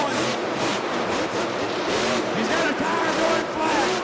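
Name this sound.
motor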